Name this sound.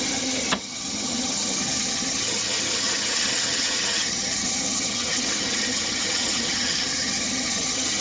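air compressor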